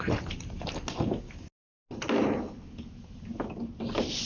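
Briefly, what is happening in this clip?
Scattered clicks and knocks of plastic parts of a portable sink and its hose being handled and fitted.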